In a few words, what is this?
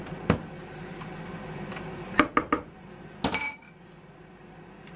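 mixer beaters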